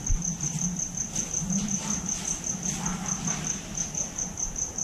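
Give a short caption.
A cricket chirping in a fast, even pulse that runs on without a break, faint.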